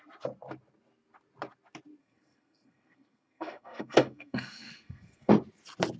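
Trading cards and a card box being handled on a tabletop: scattered light clicks and knocks, with a few louder thumps in the second half.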